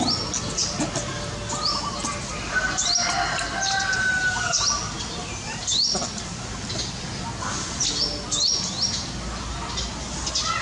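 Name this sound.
bird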